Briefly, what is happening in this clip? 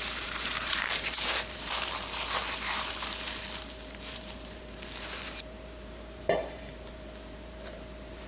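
Plastic cling film crinkling as it is wrapped around a disc of dough. After a pause, eggs are tapped and cracked into a stainless steel bowl, a series of sharp clicks and knocks.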